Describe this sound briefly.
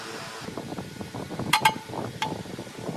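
Metal parts and tools being handled on a workbench.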